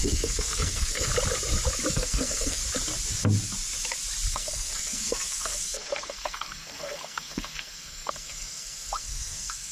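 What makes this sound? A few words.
pouring water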